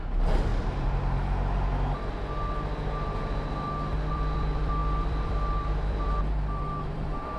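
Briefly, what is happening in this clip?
Case IH 7088 combine's engine running as the machine backs up.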